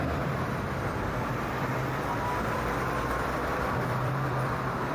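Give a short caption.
Road traffic.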